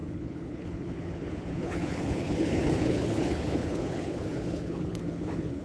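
Wind and sea waves washing against the seawall, a steady rushing that swells for a couple of seconds near the middle, over a steady low hum.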